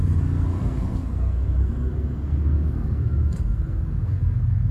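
A steady low rumble, with a few faint brief ticks over it.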